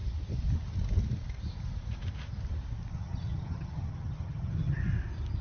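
Uneven low rumble of wind buffeting the microphone outdoors, with one short bird call about four and a half seconds in.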